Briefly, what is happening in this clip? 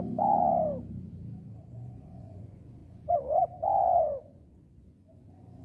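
Spotted dove cooing.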